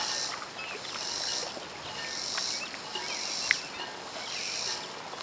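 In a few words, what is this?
insects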